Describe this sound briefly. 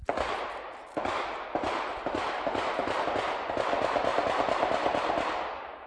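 Machine-gun fire.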